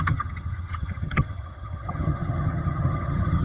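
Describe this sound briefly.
Automatic car wash heard from inside the car: a steady low rumble with water and foam washing over the windscreen.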